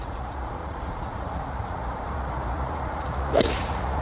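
Golf club swung from the tee and striking the ball, one short sharp hit about three and a half seconds in, over a steady rumble of wind on the microphone.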